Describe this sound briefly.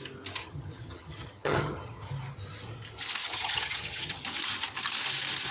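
Handling noise inside a wooden pigeon nest box: a few sharp knocks against the wood.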